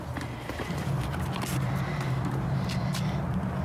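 A rabbit being lowered into a plastic bucket, its feet and claws scrabbling and knocking against the plastic in a few short scrapes and clicks, over a steady low hum.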